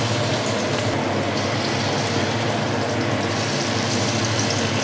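Corn-fritter batter sizzling and crackling as it fries in hot oil in a stainless steel wok: a steady, dense sizzle with a low steady hum underneath.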